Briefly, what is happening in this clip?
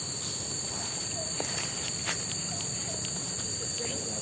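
A steady, high-pitched chorus of insects, with faint scattered ticks.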